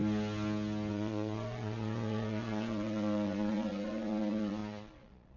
Ship Horn - Fog Horn - Cruise Ship Grand Princess
Recorded: February 2022
Location: Grand Princess (Cruise Ship)
Content: Fog horn during late night fog
boat, field-recording, fog, fog-horn, foghorn, harbor, horn, lighthouse, ship, storm, weather